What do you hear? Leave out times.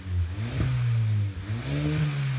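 GAC Empow's 1.5-litre turbocharged four-cylinder engine revved through an aftermarket catback exhaust with dual exits.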